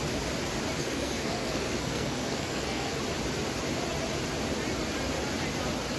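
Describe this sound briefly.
Waterfall spilling and splashing over a rock face: a steady, unbroken rush of water.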